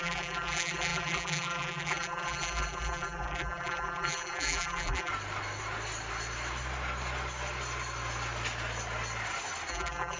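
JCB 3DX backhoe loader's diesel engine running under load as it digs and carries clay: a steady low drone, broken briefly about four and nine seconds in.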